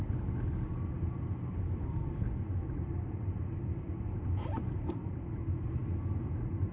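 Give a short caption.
Car running steadily in third gear, heard from inside the cabin: an even low rumble of engine and tyre noise, with a faint tone slowly sliding up and down behind it.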